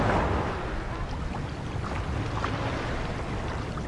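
Sea surf washing on the shore, with wind buffeting the microphone; the wash is strongest in the first second, then eases.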